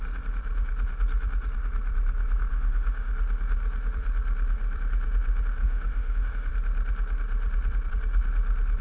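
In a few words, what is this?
boat motor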